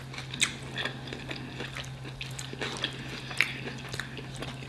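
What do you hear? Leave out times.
Close-miked chewing and mouth sounds of someone eating a burrito bowl, with small clicks scattered throughout and a steady low hum underneath.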